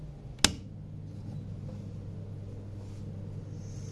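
A sharp click about half a second in as the power rocker switch on a Strong micromotor control unit is pressed, over a low steady hum. Near the end a high whine starts as the speed knob is turned up and the rotary handpiece spins up.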